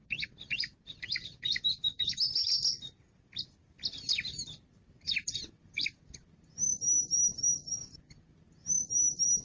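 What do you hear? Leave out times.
Female bar-winged prinias (ciblek) calling: bursts of rapid, dense chattering alternate with short runs of about half a dozen quick, high, clipped notes, with brief pauses between phrases.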